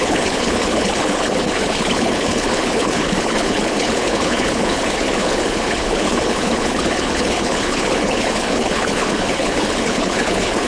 This is the sound of the small burn that runs past the restored Watermill near the Croft House Museum. In Shetland many people at one time had access to a small watermill, where they could grind down grains using the power of the water in the vicinity. Water was diverted into the mill via a series of stone waterways, and diverted away again when not in use, in order to preserve the paddles inside. There is an old Shetland superstition which involved throwing a ball of yarn into an old watermill on Halloween in order to hear the voice of one's future husband - [taken from the Tobar an Dualchais site: On Halloween a girl would take a ball of wirsit [worsted yarn] to an old watermill and throw it down the lum [chimney]. She would wind the ball back up and as it reached the end she would ask, "Wha haad's my clew [ball of wool] end?" Then she would hear the voice of her future husband speaking.]
Shetland Islands, UK, 1 August 2013, ~13:00